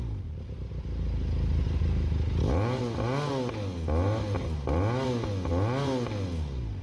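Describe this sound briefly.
Benelli TRK 502 X parallel-twin engine through an SC Project carbon slip-on with a cat-delete elbow, idling steadily.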